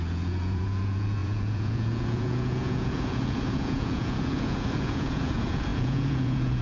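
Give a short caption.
Honda CB650R's inline-four engine running under way at fairly steady revs.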